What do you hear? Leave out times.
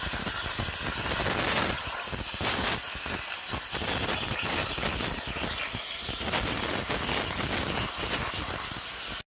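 Titanium Cut 45 plasma cutter's arc hissing steadily as the CNC torch cuts steel plate.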